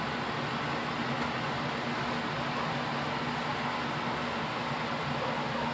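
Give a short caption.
Steady whooshing noise with a low, even hum underneath, unchanging throughout, as of a running fan or burner in a kitchen.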